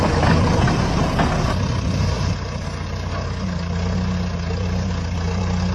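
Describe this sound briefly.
Heavy engine running at a steady idle, swelling louder several times as if revving under load.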